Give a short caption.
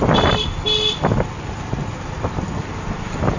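Gusty wind rumbling on the microphone.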